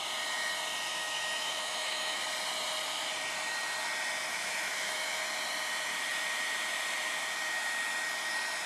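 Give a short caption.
Handheld heat gun blowing hot air across a painted surface: a steady rush of air with a thin, steady high whine.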